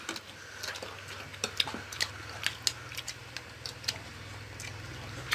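A person chewing cooked root close to the microphone: irregular small clicks and smacks, several a second, over a low steady hum.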